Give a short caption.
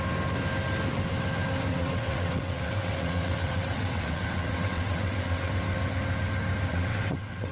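Amtrak P42 diesel-electric locomotive running close by.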